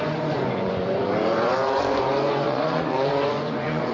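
GT4 race car engines running at racing speed, with one engine's pitch rising and then falling about two seconds in.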